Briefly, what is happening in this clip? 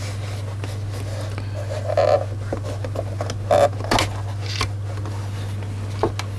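Scattered plastic clicks, taps and scrapes as a soundbar's plastic housing is handled and prised apart.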